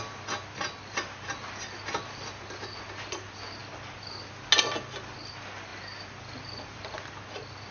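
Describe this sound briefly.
Small hand socket ratchet clicking in bursts as bolts holding a number plate are tightened, with short runs of quick ticks and a few louder metal clicks.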